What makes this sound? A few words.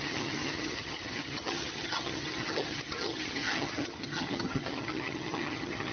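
frying pan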